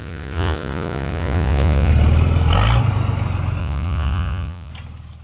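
A four-wheel-drive vehicle driving along a bush track. Its engine note rises in revs about half a second in and again past the middle. The sound swells to a peak halfway through and fades away.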